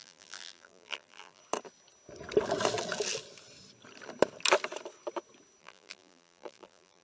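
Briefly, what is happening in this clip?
Underwater sound of a boat hull being worked on by a diver: scattered sharp clicks and scraping knocks against the hull.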